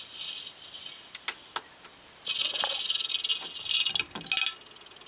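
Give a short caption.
Seagate hard drive's voice-coil head actuator driven from an amplifier with a 1 Hz signal: scattered sharp clicks and several bursts of high-pitched buzzing rattle.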